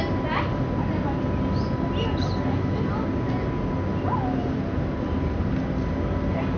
Schiffshebewerk Niederfinow - the city, the country & me: noise of the boat lift
noise of boat lift
the city, the country & me: september 5, 2010
5 September, ~14:00